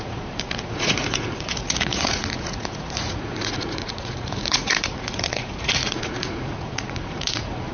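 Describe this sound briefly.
Velcro (hook-and-loop) backing on embroidered morale patches being peeled apart in a string of short, irregular rips.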